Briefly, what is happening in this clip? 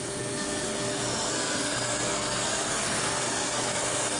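Holztek HT-R3 three-head CNC nesting router running steadily, its spindles and dust extraction giving a continuous hiss with a few held tones as the gantry travels over the board.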